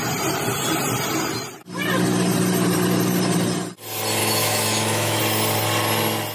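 Workshop machinery, mostly metal lathes, running with a steady motor hum and the hiss of cutting, in four short clips that break off abruptly about every two seconds.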